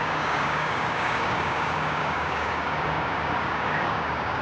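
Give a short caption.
Diesel subway work train passing on the elevated tracks, mixed with road traffic: a steady engine hum under a dense, even hiss of wheels, rails and traffic that stays level throughout.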